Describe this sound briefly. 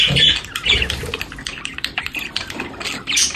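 A small flock of budgerigars chattering, with quick chirps, warbles and squawks and many sharp clicks. A few short low thumps come in between.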